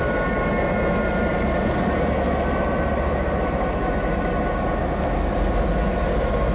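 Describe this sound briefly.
EMD G12 diesel locomotive's V12 two-stroke engine running as it moves at low speed.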